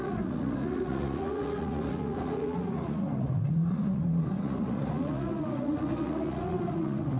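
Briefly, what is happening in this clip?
Jeep Cherokee XJ with a 6.0 stroker engine swap, revving hard while spinning donuts on wet concrete.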